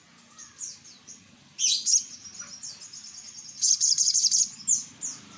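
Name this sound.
sunbird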